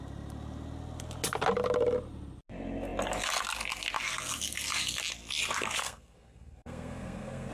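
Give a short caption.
A car tyre rolling slowly over a series of objects, crushing them one after another with short crunching and crackling bursts.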